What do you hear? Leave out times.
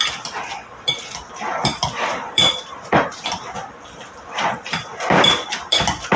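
A metal fork mashing avocado in a glass bowl.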